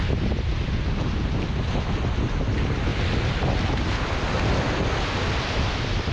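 Sea surf breaking and washing up the beach, with wind buffeting the microphone in a steady low rumble.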